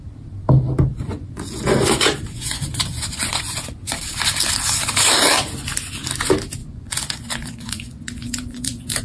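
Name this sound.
plastic packet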